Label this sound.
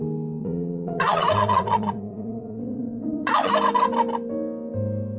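turkey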